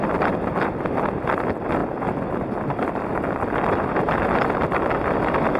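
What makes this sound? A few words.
mountain bike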